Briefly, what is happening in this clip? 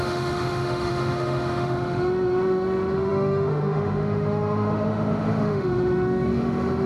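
A C7 Corvette Stingray's 6.2-litre LT1 V8 accelerating hard, heard from inside the car.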